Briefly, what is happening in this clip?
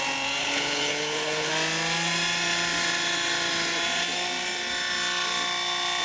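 Replica Heli Baby RC model helicopter running up on the ground, rotors spinning.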